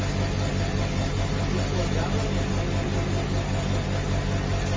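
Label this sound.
machine hum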